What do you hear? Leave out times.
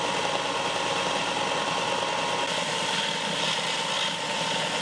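Bench belt sander's electric motor running steadily.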